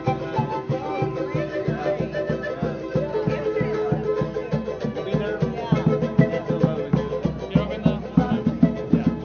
Malecón Maldonado, Iquitos, Peru - streetmusicians